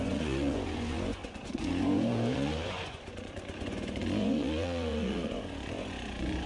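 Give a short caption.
Husqvarna TE300i two-stroke enduro motorcycle engine being ridden over a rough trail, its pitch rising and falling again and again with the throttle. The engine is running freshly idle-adjusted, which the rider says makes it run a lot happier.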